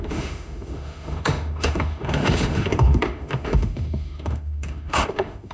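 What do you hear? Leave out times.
Irregular light clicking and rustling as cables and wiring are handled in an open car dashboard.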